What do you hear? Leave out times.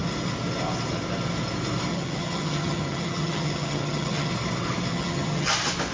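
A steady low hum runs throughout.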